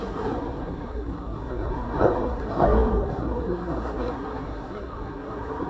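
Freight train of tank cars rolling past close by: a steady rumble of wheels on the rails, with two louder clunks about two and two and a half seconds in, heard from inside a car.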